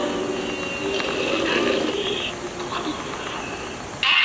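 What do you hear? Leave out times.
Film soundtrack: low, quiet sounds.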